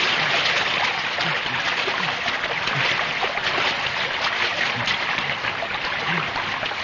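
Shallow stream running over rocks, a steady rushing of water, with small splashes as water is scooped up by hand.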